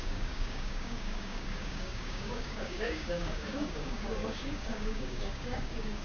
dry landscape garden, Daisen-in, Kyoto - waterfall, gravel river stream
curves of ancient trees
writing stories upon the sky
writing their silences, with bouncing wooden-floor noise
gardens sonority